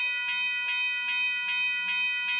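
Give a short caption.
Railroad level-crossing warning bell ringing in rapid, even strikes that do not let up, sounded because a train is approaching the crossing.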